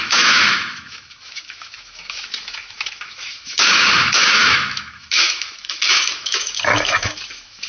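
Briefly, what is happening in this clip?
Ruger GP100 revolver fired in quick strings of shots, each shot sharp and echoing off the walls of an indoor range. Five strings are separated by pauses filled with small metallic clicks of the revolver being reloaded.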